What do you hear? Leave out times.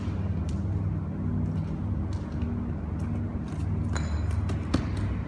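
Weight plates being loaded onto a hanging barbell: scattered metallic clanks and knocks as the plates slide onto the bar sleeves.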